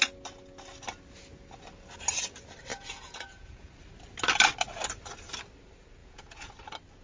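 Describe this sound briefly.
Hard objects being handled, clinking and clattering in scattered knocks.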